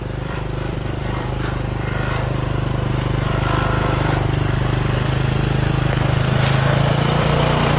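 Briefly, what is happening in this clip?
Off-road go-kart engine driving on a dirt woodland trail.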